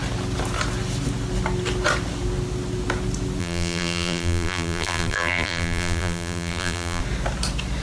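Knife cutting open a small cardboard box: faint scratching and a few sharp clicks, one about two seconds in and a cluster around five seconds in, over a low steady hum.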